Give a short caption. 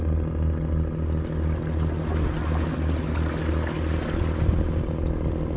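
An engine running steadily, a low drone with an even, regular throb.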